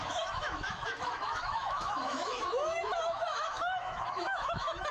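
Several young women laughing at once, loud and continuous, with high squeals gliding up and down over one another.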